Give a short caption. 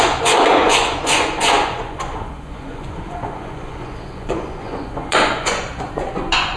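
Hand tools clicking and tapping against a dirt bike's frame as the rear subframe bolts are undone: irregular sharp metallic clicks in two busy spells.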